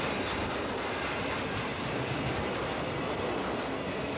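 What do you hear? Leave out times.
Union Pacific diesel locomotive blowing its horn on the approach.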